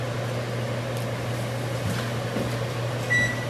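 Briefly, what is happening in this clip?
A steady low background hum.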